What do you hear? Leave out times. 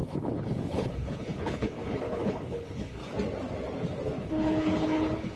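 Passenger express train running, heard from its own coach: a steady rumble with wheels clacking over the rail joints.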